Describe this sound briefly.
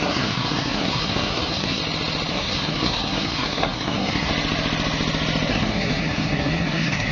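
Engine-driven homemade circular sawmill running, its blade ripping coconut-wood planks: a high, rasping cutting sound over the steady engine note, in several passes.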